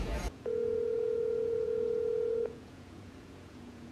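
Telephone ringback tone heard through a phone's speaker: one steady ring about two seconds long, starting about half a second in, then a quiet gap. It is the call ringing at the other end, not yet answered.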